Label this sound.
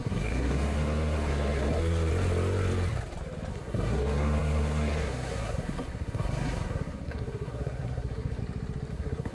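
scooter engine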